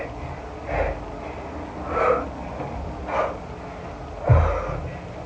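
A woman breathing hard from exertion during kettlebell lunges: five forceful exhalations about a second apart. A dull thump comes about four and a half seconds in.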